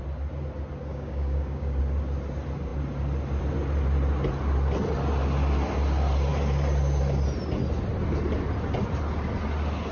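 Northern Ireland Railways Class 3000 diesel multiple unit pulling into the platform close by. Its underfloor diesel engine drones steadily and low, with wheel and rail noise building in the middle. The drone drops away suddenly about seven and a half seconds in, leaving rolling noise and a few light clicks.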